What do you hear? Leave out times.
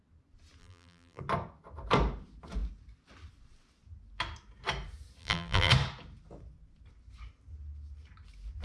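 Tools and parts being handled during wheel-hub work.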